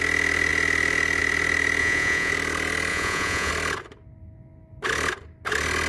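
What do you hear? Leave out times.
Brookstone 12-volt portable air compressor running steadily with a high whine, pumping air into a car tire.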